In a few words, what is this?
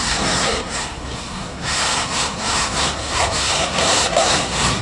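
plaster scraping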